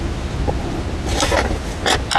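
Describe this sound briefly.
Pencil scratching along a steel ruler on a pad of graph paper as straight lines are drawn.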